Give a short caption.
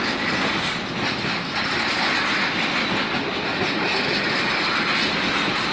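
Intermodal container wagons of a freight train rolling past at close range: a loud, steady rumble of steel wheels on rail.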